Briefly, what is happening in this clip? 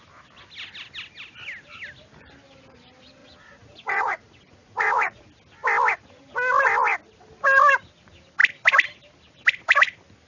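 Caged quails calling.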